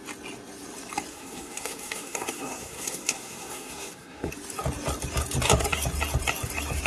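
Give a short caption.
Wire whisk stirring flour and coconut cream in a glass bowl, faint scraping with light ticks against the glass.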